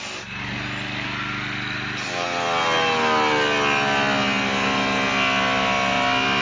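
Electric angle grinder with a cutting disc slicing through corrugated steel roofing sheet: a steady, loud motor whine whose pitch sags and wanders as the disc bites into the metal.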